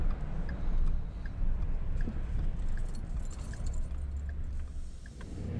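A car's turn-signal indicator ticking inside the cabin, about one tick every three-quarters of a second, over the low rumble of the engine and road. The ticking stops near the end.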